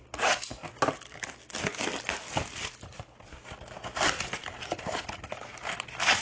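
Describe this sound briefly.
Trading-card pack wrappers crinkling and tearing as packs are ripped open and handled.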